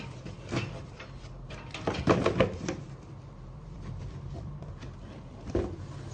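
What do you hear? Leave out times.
Handling noises.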